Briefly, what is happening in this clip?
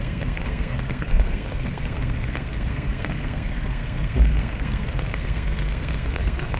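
Steady faint crackling patter with four short, soft low thumps spread through it.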